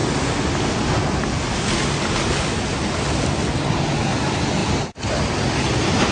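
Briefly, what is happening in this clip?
Ocean surf breaking and washing onto a beach: a steady, unbroken rush of waves.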